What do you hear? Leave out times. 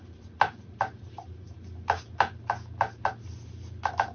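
Rice paper crinkling and rustling as it is handled on the canvas, in irregular short crackles over a faint steady low hum.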